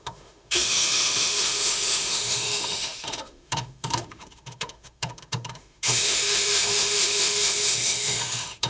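Cordless power screwdriver running in two spells of about two seconds each as screws are backed out of an aircraft instrument panel, with a few clicks and short spurts of the motor between the spells.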